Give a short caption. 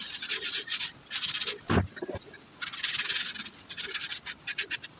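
Hand rubbing wood stain onto AK-47 wooden handguards in short, soft strokes.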